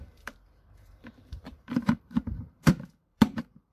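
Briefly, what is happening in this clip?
Plastic Ford wheel trim being knocked onto a steel car wheel by hand.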